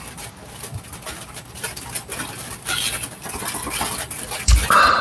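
Rain pattering on a tin roof: a steady, crackly hiss of many small drop impacts. A dull thump comes just before the end.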